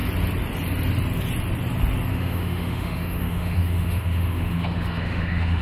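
Low, steady running hum of a slowly moving vehicle, with a rushing noise over it.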